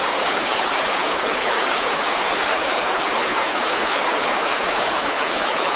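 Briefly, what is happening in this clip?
Steady rushing water: a creek running over rapids and water spilling down the stepped concrete weirs of a fish ladder, an even, unbroken roar.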